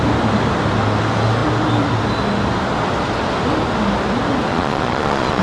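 Steady traffic-like rumble as an orange 103 series electric commuter train approaches. A low hum fades out about two seconds in.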